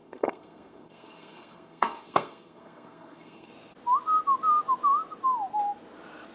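A few sharp knocks, one near the start and two about two seconds in, then a person whistling a short tune of quick notes that step up and down for about two seconds.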